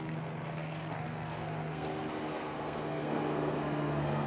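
Helicopter in flight, its engine and rotor giving a steady pitched sound that grows louder as it comes nearer.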